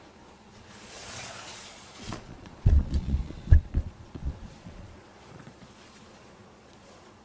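A cat rubbing its body along the camera: fur brushing across the microphone gives a soft rustle about a second in, then a cluster of low bumps and rumbles around three to four seconds in as it pushes against the camera.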